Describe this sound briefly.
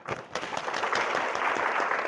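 A crowd clapping.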